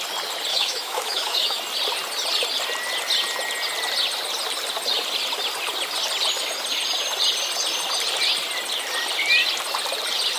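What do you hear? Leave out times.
Nature ambience: a dense chorus of small birds chirping and twittering, with a few short whistled calls, over a steady rushing background noise.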